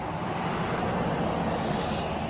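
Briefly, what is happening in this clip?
A motor vehicle passing, over a steady background rumble.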